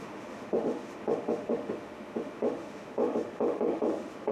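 Marker pen writing on a whiteboard: a run of short separate strokes, spaced out at first and coming quicker in the second half.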